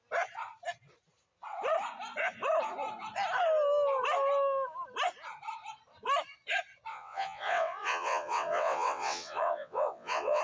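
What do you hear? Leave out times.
Several village dogs barking in quick, overlapping volleys during a fight.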